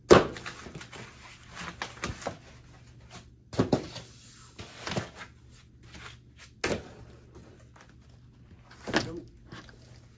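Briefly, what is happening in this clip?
Cardboard packaging being handled and pulled from a box, with a series of sharp knocks and thuds from the steel standing-desk frame against the cardboard.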